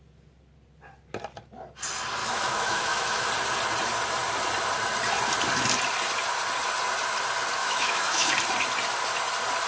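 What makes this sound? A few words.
water tap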